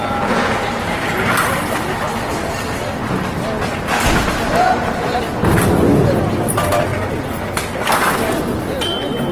am Marktplatz räumen Händler ihre Stände zusammen und verladen sie auf Transporter und LKWs | on the marketplace traders remove their stalls and load them on trucks and vans
Deutschland, European Union, 18 June 2013, 18:15